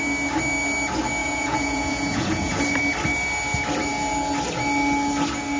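Lulzbot TAZ 3 3D printer printing: its stepper motors whine in steady tones that change pitch and stop and start every second or so as the print head and bed change direction, with brief ticks between moves.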